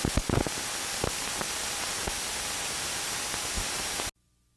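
Steady static hiss with scattered crackles and pops, an old-film noise effect. Several pops come close together at first, then single ones, and the sound cuts off to silence about four seconds in.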